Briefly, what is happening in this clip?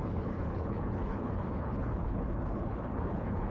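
Steady low road and engine rumble of a car driving.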